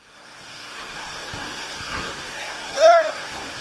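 Steady rushing hiss of a roller coaster loading station, fading in from silence, with faint voices and a short, loud voice call about three seconds in.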